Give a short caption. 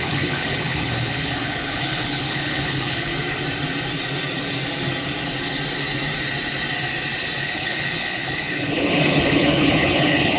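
Baldwin Ten-Wheel (4-6-0) steam locomotive standing in steam: a steady hiss with a few faint steady tones.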